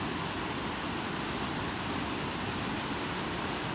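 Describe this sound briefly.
Swollen river in flood rushing through rapids: a steady, loud roar of water.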